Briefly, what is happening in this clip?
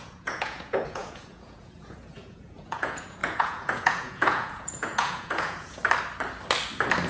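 Table tennis rallies: the ping-pong ball clicking sharply off the bats and the table in quick alternation, in three rallies with short pauses between them.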